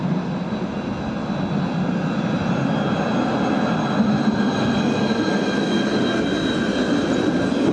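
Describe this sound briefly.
Alstom Citadis 302 tram running on rails.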